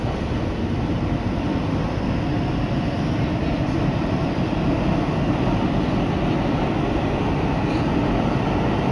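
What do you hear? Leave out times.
Inside a Keihan commuter train running through the underground Oto Line tunnel: the steady rumble of wheels and running gear fills the car.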